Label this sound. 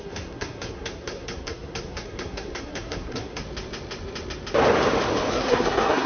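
ocean waves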